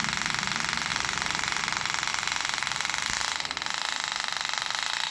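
Bosch rotary hammer drill running in hammer mode, its 8 mm masonry bit boring into a masonry pillar: a loud, steady rapid hammering rattle, with a brief dip about three and a half seconds in.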